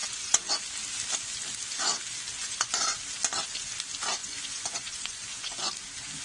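Chopped onion and grated garlic sizzling in hot oil in a kadhai, with a spatula scraping and stirring against the pan at irregular strokes about once a second.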